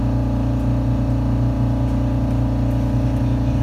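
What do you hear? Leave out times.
Steady electrical hum and blower noise from the onboard equipment of a JR 313-series electric train, heard inside the passenger cabin while the train stands at a station, with a few faint clicks.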